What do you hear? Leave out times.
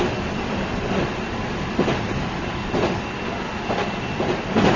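Meitetsu Series 3100 electric train running at steady speed: a continuous rumble of wheels on rail.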